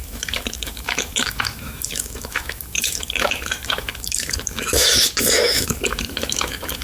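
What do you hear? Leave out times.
Close-miked eating sounds: wide, chewy Chinese glass noodles in rosé tteokbokki sauce are slurped up and chewed, with wet mouth clicks throughout.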